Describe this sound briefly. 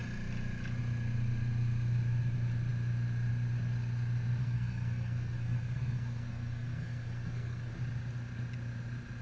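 Pickup truck rolling slowly across a dirt lot, heard from its bed: a steady low drone of engine and running gear.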